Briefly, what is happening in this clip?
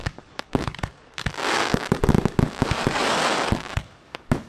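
Professional fireworks display.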